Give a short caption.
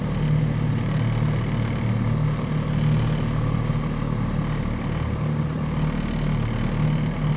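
Boat engine running steadily while the boat is under way, an even low hum.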